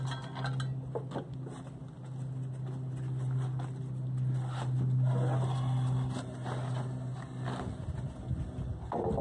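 Light knocks and scrapes from a paint can and stir stick, then a wooden plank on sawhorses being shifted, with a louder knock near the end. A steady low hum runs underneath and stops shortly before the knock.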